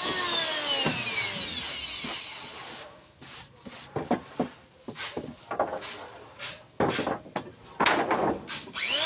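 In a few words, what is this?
power planer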